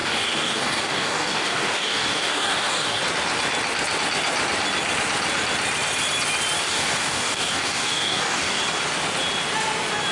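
Steady rumble of an approaching diesel-hauled passenger train mixed with city traffic noise, with a short high beep repeating over and over.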